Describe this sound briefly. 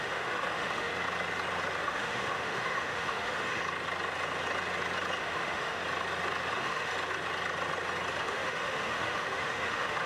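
Truck-mounted borewell drilling rig running steadily while drilling, with a continuous rush of air and muddy water blowing cuttings out of the borehole over a low steady engine hum.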